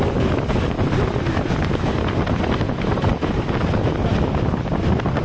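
Steady wind rush buffeting a phone microphone held at an open car window, over the road noise of a car driving through a concrete road tunnel.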